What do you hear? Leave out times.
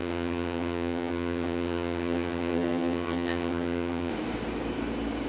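VMZ-100 trolleybus heard from inside while under way: a steady running noise with an electric hum that shifts in pitch a few times, and a few sharp clicks and rattles from the body.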